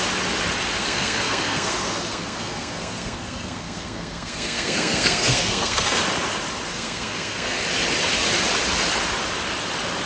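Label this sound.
ocean waves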